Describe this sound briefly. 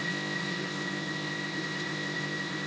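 Compact track loader running at a steady engine speed with a constant hydraulic whine as it lifts the Jeep tub.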